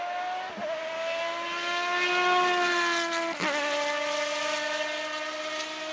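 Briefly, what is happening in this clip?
V8 engine of a Mini Cooper S-based buggy accelerating hard.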